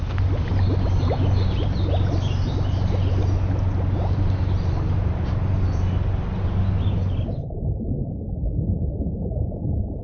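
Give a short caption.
Outdoor ambience with scattered short high chirps over a low steady hum.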